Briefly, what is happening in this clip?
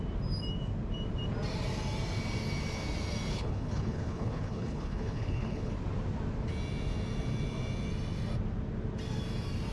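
Smoothie vending machine at work: a steady low mechanical hum throughout.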